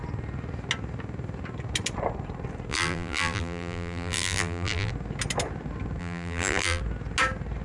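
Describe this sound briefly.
Click-type torque wrench clicking as each cylinder head bolt is tightened.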